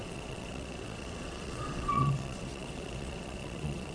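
Dry-erase marker drawn across a whiteboard, giving a brief thin squeak about two seconds in, over a steady faint high-pitched whine and low room tone.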